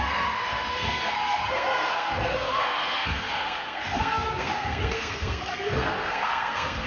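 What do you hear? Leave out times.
Basketball game in a large, echoing gym: a ball dribbled on the hardwood court amid players' and spectators' shouts and chatter.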